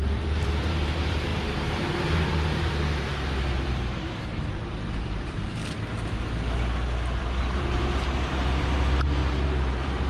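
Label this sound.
truck engine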